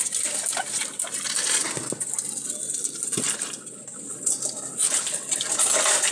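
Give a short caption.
Guinea pigs chewing and nibbling green husks, with the paper and husks rustling under them: a dense, irregular run of small crunching clicks.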